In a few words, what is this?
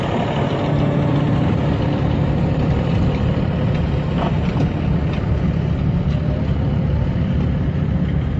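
vehicle engine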